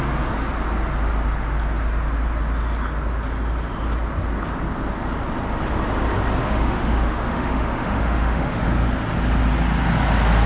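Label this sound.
car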